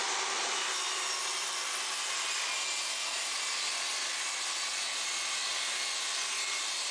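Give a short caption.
Portable table saw running steadily.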